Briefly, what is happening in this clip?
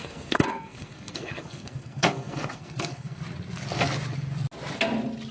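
Sharp knocks and cracks of wood, a few at a time, over a steady low hum.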